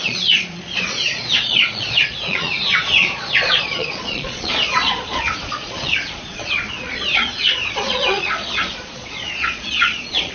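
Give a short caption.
Birds chirping steadily in a dense stream of short, high, falling chirps.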